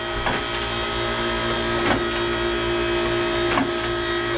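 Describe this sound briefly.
Electric car lift motor running steadily while raising the car, with sharp clicks at uneven intervals as the lift's safety locks catch.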